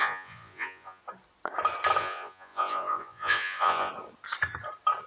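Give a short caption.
A wrench tightening stainless steel nuts on bolts: quick metallic clicks in several short runs, with a faint ringing between them.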